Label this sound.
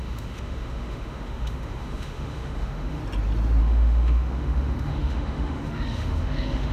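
chewing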